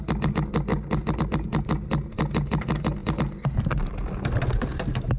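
Paintball marker firing in rapid succession, about eight shots a second for roughly four seconds, then slowing to a few scattered shots.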